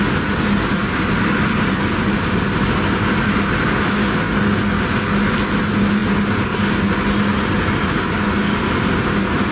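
Steady room background hum and hiss, with a faint low tone held throughout, and a faint tick about halfway through.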